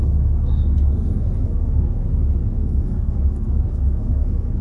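Steady low rumble inside the cabin of a parked car that is running.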